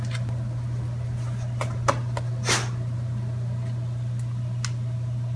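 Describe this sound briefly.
Steady low hum of reef aquarium equipment.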